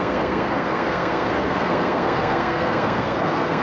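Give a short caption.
Old-type passenger coach running along the line, heard from inside the car: a steady rumble of wheels on rails with rail-joint clicks.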